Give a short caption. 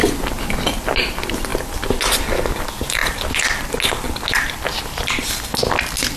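Close-miked chewing of a mouthful of soft cream cake, with many short sharp mouth clicks throughout.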